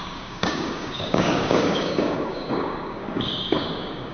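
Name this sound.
tennis ball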